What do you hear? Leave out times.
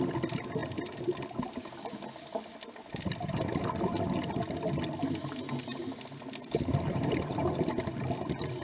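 A scuba diver breathing through a regulator, heard underwater.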